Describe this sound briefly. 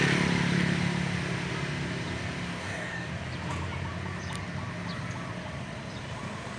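Motor engine noise.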